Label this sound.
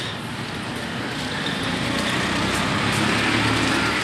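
traffic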